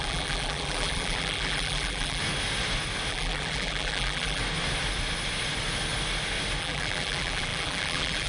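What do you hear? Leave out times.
Steady rush of wind over a helmet-mounted camera, mixed with the drone of a sport motorcycle's engine at a steady cruise.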